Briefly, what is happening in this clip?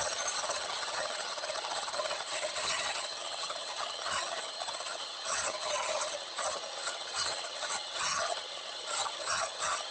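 Electric hand mixer running, its beaters whipping heavy cream and powdered sugar in a glass bowl as it thickens toward stiff peaks: a steady high motor whine with frequent clicks and rattles of the beaters against the bowl.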